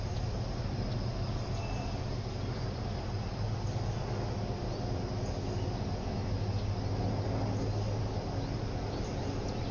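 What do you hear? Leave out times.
Outdoor ambience.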